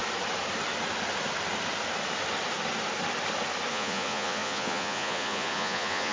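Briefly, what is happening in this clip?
Small five-tier waterfall, thin streams of water spilling down a stepped series of rock ledges, making a steady rushing splash that doesn't change.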